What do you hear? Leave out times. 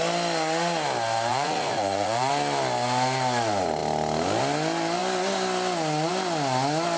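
Two-stroke chainsaw running at high speed, cutting through a pine trunk to fell it. Its pitch wavers and sags as the chain bites into the wood.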